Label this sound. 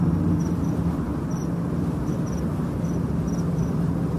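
cricket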